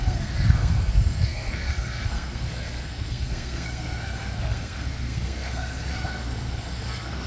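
Geese honking repeatedly, with a low rumble in the first second and a half.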